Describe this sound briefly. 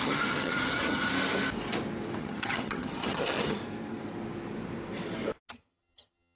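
Coffee vending machine running.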